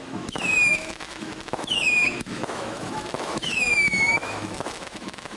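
Fireworks going off in quick succession. Four shrill whistles, each dropping slightly in pitch and lasting about half a second, come roughly every second and a half, with sharp cracks and pops between them.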